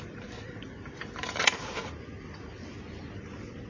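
Steady low rumble of wind on the microphone, with a brief rustle and a sharp knock about one and a half seconds in as the handheld sonar display and phone are moved.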